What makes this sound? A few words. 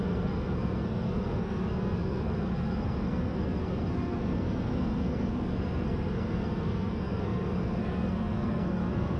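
engine room machinery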